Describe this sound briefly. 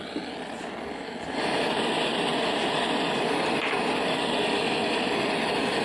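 Handheld gas blowtorch flame hissing steadily as it heats a brass fitting for soldering.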